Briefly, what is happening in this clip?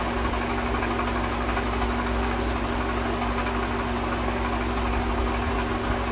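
Steady low background hum with a constant low tone.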